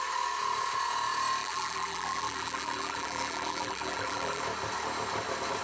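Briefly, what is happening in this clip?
Reciprocating saw running steadily as it cuts through a Ford Mustang GT's metal exhaust mid-pipe to take out the resonator for a mid-muffler delete.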